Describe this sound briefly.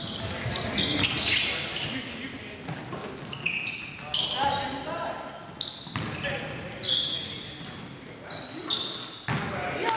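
Basketball game on a hardwood gym floor: the ball bouncing as it is dribbled, sneakers squeaking in short high chirps, and players calling out, all echoing in the gym.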